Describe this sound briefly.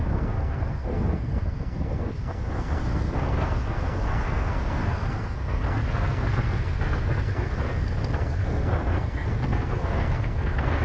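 Wind buffeting the microphone of a GoPro Hero 5 Session mounted on a road bike riding at speed: a loud, steady rush, heaviest in the low rumble.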